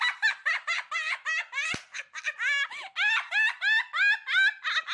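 A woman laughing hard: a long, unbroken run of quick, high-pitched peals, about four or five a second.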